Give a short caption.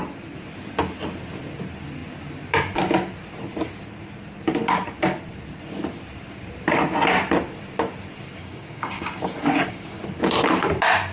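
Eggs being set down one by one into a hard plastic container and a fridge door egg rack, each a short clack of shell on plastic.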